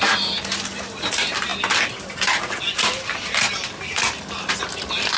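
Kitchen items being handled on a counter: a string of sharp, irregular clicks and knocks, about two a second, over a faint steady hum.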